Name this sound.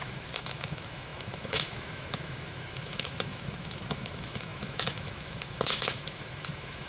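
clicks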